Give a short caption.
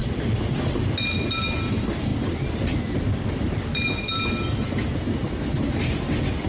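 Narrow-gauge passenger coaches of a steam train rumbling past on the track as the train pulls away.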